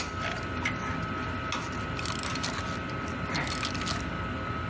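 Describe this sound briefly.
Hand socket ratchet clicking as a mounting bolt is tightened, the last bolt to be snugged after the horizontal auger chain has been tensioned. Scattered single clicks and a few short runs of ratcheting, over a steady high-pitched background hum.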